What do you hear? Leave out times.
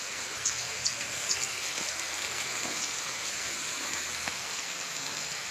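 Steady rain hiss.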